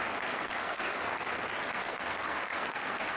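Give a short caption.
A large audience applauding.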